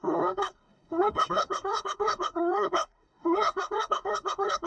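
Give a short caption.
Goose call blown in a steady calling sequence.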